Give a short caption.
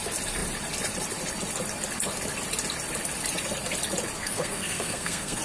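Water running and trickling steadily through a small channel.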